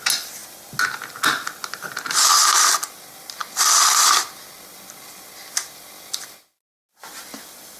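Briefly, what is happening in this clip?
Short metallic clicks and rattles of hand work on a mini chainsaw's guide bar and chain: a spanner on the bar nuts and the chain being pulled along the bar while its tension is checked.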